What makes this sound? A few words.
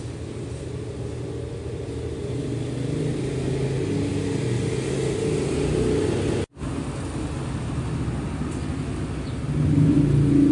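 room ambience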